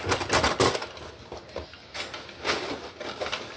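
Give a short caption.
A cardboard takeout box being picked up and handled.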